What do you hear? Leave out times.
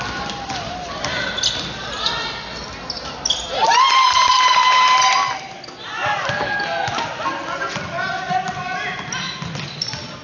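Live sound of a basketball game in a gym: spectators' voices shouting and calling, with a ball bouncing on the court.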